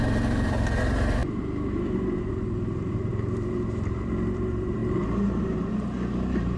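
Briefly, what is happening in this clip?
ATV engine running while riding, with some revving.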